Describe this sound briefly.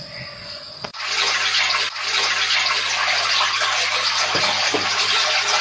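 Steady rush of running water from a tap.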